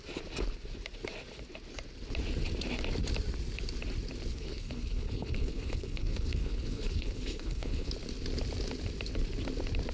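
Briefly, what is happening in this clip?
Mountain bike riding fast down a dirt woodland trail.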